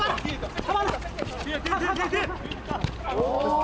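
Men's voices calling and talking over one another in short bursts, with scattered light knocks.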